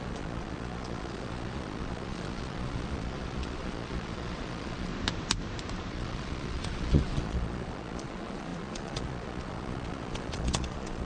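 Small stick campfire crackling, with a few sharp pops scattered over a steady rushing background noise.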